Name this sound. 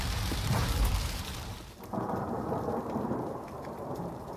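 rain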